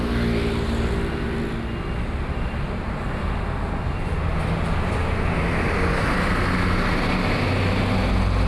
Zhongzheng Rd., Changhua - walk in the Street
Traffic Noise, Passing homes and shops, Binaural recordings, Zoom H4n+ Soundman OKM II
Changhua City, Changhua County, Taiwan, 8 October 2013